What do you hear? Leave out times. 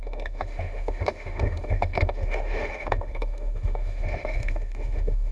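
Footsteps crunching over dry leaves and forest floor with gear and clothing rustling, irregular knocks and clicks, under a heavy low rumble of wind and handling noise on the moving camera's microphone.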